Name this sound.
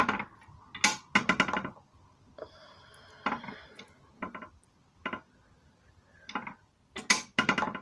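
balance scale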